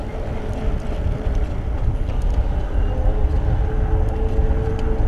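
Eahora Juliet e-bike riding along a paved trail: loud wind rumble on the microphone, with a steady whine from the electric hub motor running underneath it.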